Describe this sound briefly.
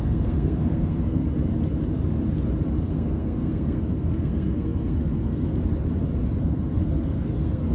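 Cabin noise inside a Boeing 737-500 airliner.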